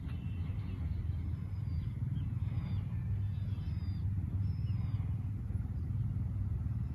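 Steady low rumble of a slowly moving vehicle, with short high bird chirps and whistles scattered throughout.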